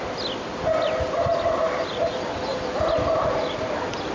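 Birds calling: short, high, falling chirps repeat several times a second, and a longer, lower call sounds twice, about a second in and again about three seconds in.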